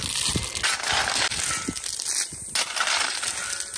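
Steel shovel scraping into a pile of coarse gravel and the stones rattling as they are scooped and thrown, in several strokes with a short lull about two and a half seconds in.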